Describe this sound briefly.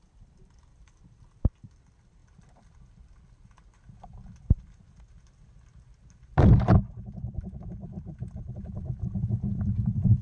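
Speargun fired underwater.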